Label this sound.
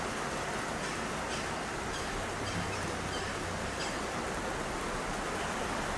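rain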